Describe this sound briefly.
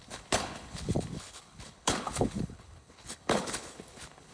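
Splitting axe striking white ash rounds.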